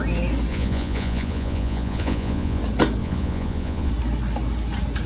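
Dishwasher running with a steady hum and wash noise. Over it come light taps and clicks as cardboard mix boxes are emptied into a plastic mixing bowl, with one sharp knock about two and a half seconds in.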